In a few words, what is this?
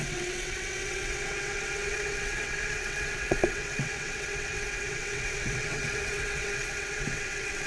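go-kart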